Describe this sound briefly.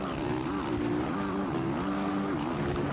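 Motocross bike engines revving, the pitch sweeping up and down again and again over a steady drone.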